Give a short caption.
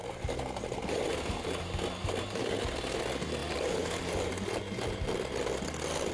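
Electric hand mixer running, its beaters whipping powdered whipped-cream mix with cold milk in a stainless-steel bowl.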